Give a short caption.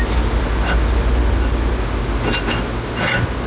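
Metal clinks and knocks of a lathe's four-jaw chuck being set up with a chuck key.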